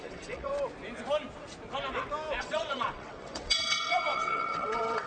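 Boxing ring bell rings out about three and a half seconds in and keeps ringing for about two seconds, signalling the end of the round.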